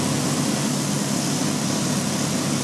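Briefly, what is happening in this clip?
The heavy diesel engine of a XIAJIN XJ968-28 forklift loader, a quarry block handler, running loudly and steadily without a break.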